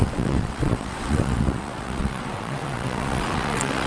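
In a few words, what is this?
wind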